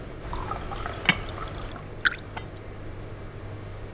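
Tea being poured into a cup for a second or two, with two light clinks against the cup.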